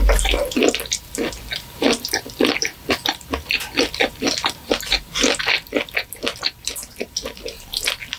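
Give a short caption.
Close-miked wet chewing and slurping of creamy fettuccine alfredo, with many quick, sticky mouth clicks and smacks.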